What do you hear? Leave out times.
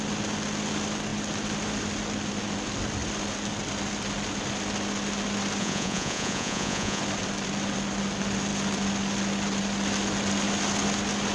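Heavy downpour on a moving car, heard from inside through a dashcam on the windscreen: a steady hiss of rain and wet-road tyre noise over engine sound, with a steady low hum underneath.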